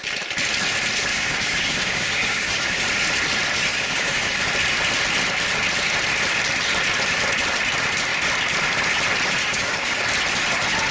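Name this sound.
audience applause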